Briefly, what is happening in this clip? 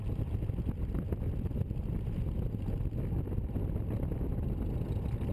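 Fournier light aircraft's single piston engine and propeller running steadily at low taxiing power, heard from inside the open cockpit.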